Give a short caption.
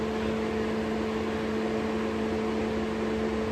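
Dunel GW1000 glow wire test apparatus running with its hood fan: a steady electrical hum with two clear tones an octave apart, over an even airy fan noise.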